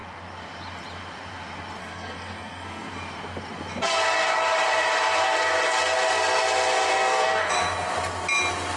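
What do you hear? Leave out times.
Wheeling & Lake Erie diesel freight train approaching and passing, its engine and wheel rumble growing louder.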